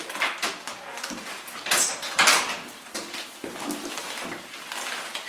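Footsteps and shuffling on wooden stairs, with clothing and handbag rustling, as two people sit down on the steps; a string of irregular knocks and rustles.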